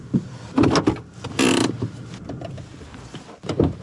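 Clicks and knocks inside a pickup truck's cab as it is parked, with a brief rushing hiss about one and a half seconds in. Near the end the inside door handle is pulled and the door latch clicks open.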